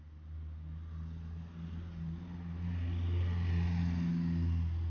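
A motor vehicle engine running close by as a steady low hum. It grows louder from about three seconds in, with a rising hiss of tyres on the road, and eases off near the end.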